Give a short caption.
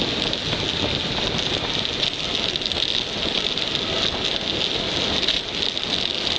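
Steady rush of wind over the microphone and tyre roar on tarmac from a KTM Tombstone mountain bike descending at high speed.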